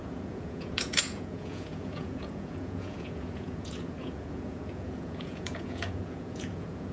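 Close-miked chewing and mouth sounds of a person eating a seafood boil, with a couple of sharp wet clicks about a second in and a few fainter ones later, over a steady low hum.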